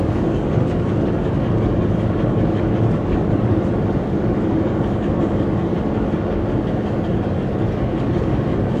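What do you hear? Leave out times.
Steady road noise and engine drone heard inside a motorhome's cab while it drives along at a constant speed.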